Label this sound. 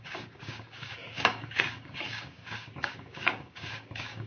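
spatula stirring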